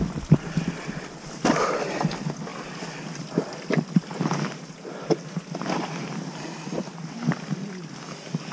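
Scrambling on wet rock: irregular boot knocks and scrapes, several of them sharp, over steady wind noise on the microphone.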